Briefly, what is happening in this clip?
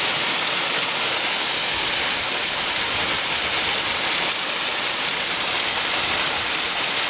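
Small waterfall cascading over rock ledges: a steady rushing and splashing of water.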